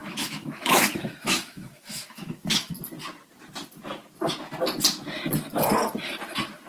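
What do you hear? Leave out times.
Small white dog making weird noises in quick, irregular bursts as it rolls and rubs itself along the carpet.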